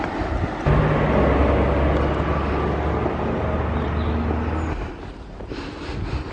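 A car driving past close by: engine hum and tyre noise come in suddenly about a second in, hold for about four seconds, then fall away.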